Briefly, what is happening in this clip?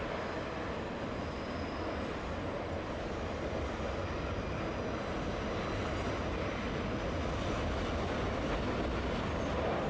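Double-stack container freight train's cars rolling past on curved track, with a steady rumble of steel wheels on rail.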